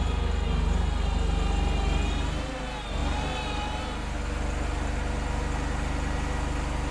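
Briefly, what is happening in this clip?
Engine of a homemade wheel loader running under load while it pushes and lifts snow, its speed rising and falling as it works, with a wavering whine above the low engine note.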